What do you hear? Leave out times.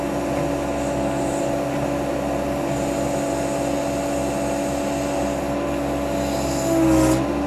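Case 580C backhoe's engine running steadily while the backhoe arm is worked.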